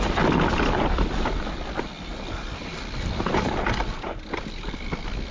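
Mountain bike rolling fast down a dirt and root forest trail: a steady rumble of knobbly tyres on the ground, with the bike knocking and rattling over roots and bumps.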